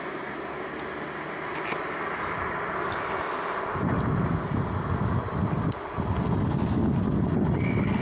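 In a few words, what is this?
flamingo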